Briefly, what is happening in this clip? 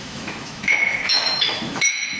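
Loose tuned floor tiles rocking and clinking as a body presses and shifts on them: about a dozen sharp knocks at uneven intervals, each ringing briefly at a clear pitch. The pitch changes from tile to tile.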